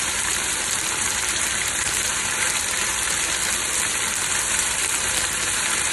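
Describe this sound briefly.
Chicken leg quarters sizzling steadily in a hot frying pan.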